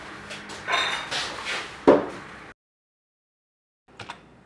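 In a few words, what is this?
keyboard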